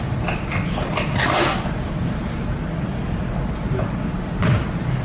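Small knocks and rustles of objects being handled on a tabletop, with a sharper knock near the end, over a steady low hum.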